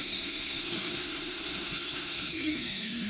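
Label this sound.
electric motor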